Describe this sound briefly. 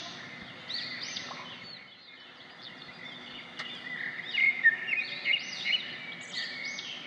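A chorus of small birds chirping, many short high calls overlapping.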